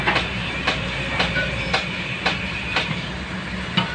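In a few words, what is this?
excavator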